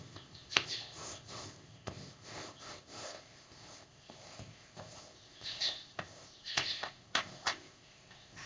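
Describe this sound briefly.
Stainless-steel rolling pin rolling out pizza dough on a board.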